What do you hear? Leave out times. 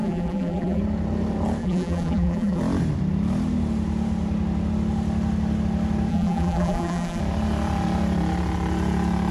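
ATV engines running under load as the four-wheelers drive through creek water, with water splashing.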